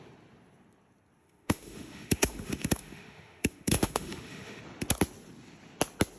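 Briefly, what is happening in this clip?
Duck Long Dong fireworks cake firing: a run of sharp aerial bursts, some single and some in quick clusters, each fading out in echo.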